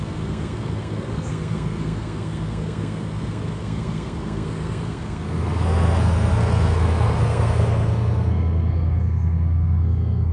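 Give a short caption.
A 2022 Fujitsu Halcyon DC inverter mini-split heat pump outdoor unit running in heat mode: a steady low hum of compressor and fan.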